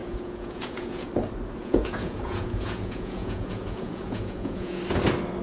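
Casserole dish being put into an electric oven and the oven door shut: a few separate knocks and clacks, then a louder clatter near the end as the door closes, over a steady low hum.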